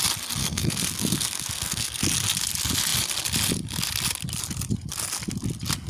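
Thin clear plastic bag crinkling and rustling irregularly as hands pull it open and shake out the parts of a Beyblade spinning top.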